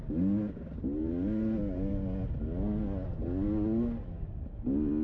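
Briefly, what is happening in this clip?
2020 Husqvarna TX300i's single-cylinder two-stroke engine under load.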